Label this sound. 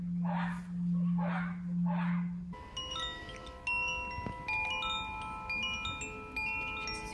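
wind chime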